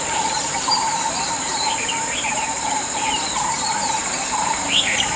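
Insects droning steadily at a high pitch, with a lower pulsing chirr and scattered short bird chirps.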